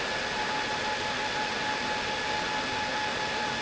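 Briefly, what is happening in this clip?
Steady machine hum with a constant high whine running under it, like a shop fan or air handler. A handful of short, sharp metallic clicks and taps stand out here and there.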